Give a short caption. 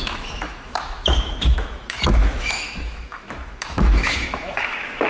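Table tennis ball struck by bats and bouncing on the table in quick, irregular clicks through a rally, with a few short high squeaks in between.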